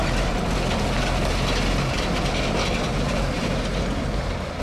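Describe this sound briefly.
Heavy container trucks driving past close by, their diesel engines running under a steady wash of traffic noise, with a few short sharp sounds along the way.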